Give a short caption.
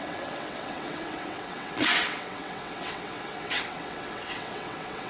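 A steady low hum.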